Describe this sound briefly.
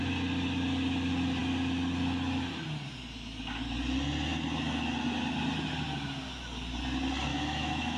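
Caterpillar D6R XL crawler bulldozer's diesel engine running loudly.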